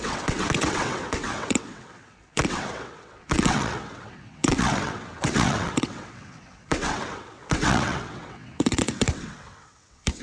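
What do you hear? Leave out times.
FTS Sienna 197-shot firework cake firing.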